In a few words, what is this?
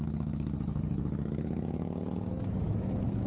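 motorcycle engine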